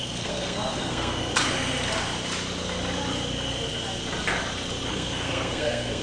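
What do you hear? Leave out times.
Large belt-driven flatbed cylinder printing press running.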